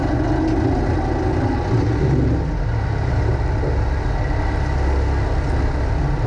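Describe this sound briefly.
Massey Ferguson MF50E backhoe's diesel engine running steadily as the machine works the gravel driveway.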